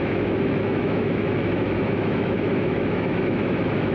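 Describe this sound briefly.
Diamond DA40 single-engine piston aircraft in cruise, its engine and propeller droning steadily in the cockpit with an even low hum and no change in pitch or level.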